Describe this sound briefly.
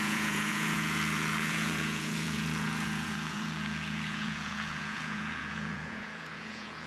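Dragonfly ultralight tug's two-stroke engine running on the ground.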